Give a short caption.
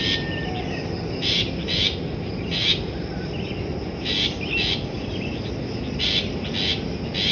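Long-tailed shrike calling with short, sharp notes in irregular bursts of a few at a time, over a faint steady insect hum.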